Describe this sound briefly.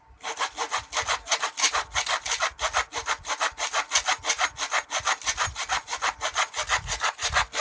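A hand-held blade sawing back and forth through a plaster arm cast in quick, even scraping strokes.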